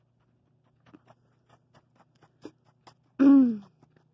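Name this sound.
footsteps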